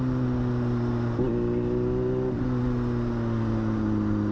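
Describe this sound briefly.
Motorcycle engine under way.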